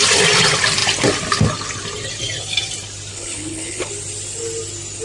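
Water splashing and running for about two seconds, then fading, with two sharp knocks about one and a half seconds in.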